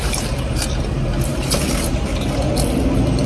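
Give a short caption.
Close-up chewing and crunching on a fried chicken sandwich, with scattered small crunches and mouth clicks, over the steady low rumble of a car's idling engine.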